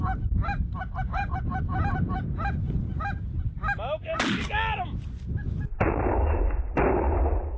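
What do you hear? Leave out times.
Goose call blown in fast, rhythmic honks and clucks, with geese honking, through most of the stretch.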